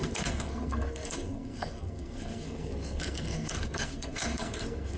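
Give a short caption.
Rusty sheet-metal frame of an old glass-paned oil lamp being pried and bent apart with a flat screwdriver and pliers: irregular sharp metal clicks, taps and short scrapes.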